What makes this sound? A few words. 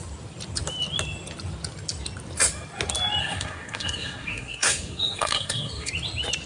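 eating snails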